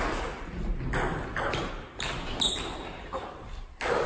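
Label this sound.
table tennis ball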